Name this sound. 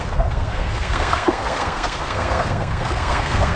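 wind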